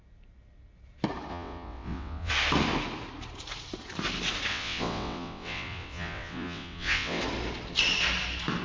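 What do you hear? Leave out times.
Tennis rally on an indoor clay court in a large echoing hall.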